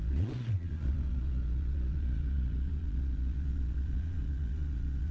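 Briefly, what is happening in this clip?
Kawasaki ZX-14R SE's inline-four engine running through Yoshimura R77 carbon slip-on mufflers: a steady idle.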